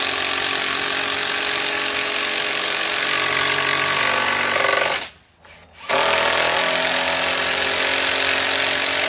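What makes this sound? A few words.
impact driver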